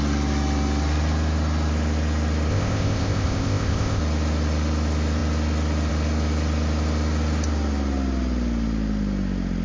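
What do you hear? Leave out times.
Yanmar 3T68 three-cylinder diesel generator set running at a steady speed.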